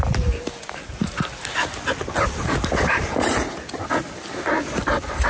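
A dog panting close to the microphone, mixed with short scuffs and rustles.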